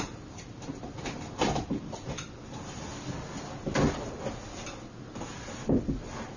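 A cardboard box being handled and opened: a handful of short knocks and rustles from its flaps and sides, the loudest about halfway through and again shortly after.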